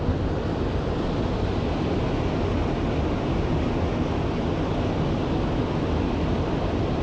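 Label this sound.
rushing water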